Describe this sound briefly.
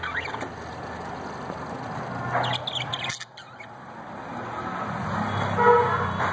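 Budgerigars chirping in short, scattered calls.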